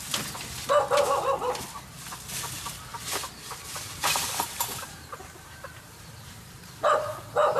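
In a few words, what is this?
chicken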